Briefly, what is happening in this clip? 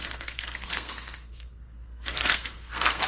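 Clear plastic zip bags of kit parts crinkling as they are picked up and handled, on and off with short pauses.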